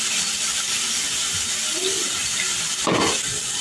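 Tomatoes and onions frying in oil in a wok: a steady, soft sizzle. A single short thud about two and a half seconds in.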